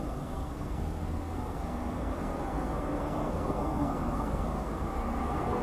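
Steady low rumble of traffic and a running car engine, picked up by a dashcam in a stationary car. A loud pitched tone starts right at the very end.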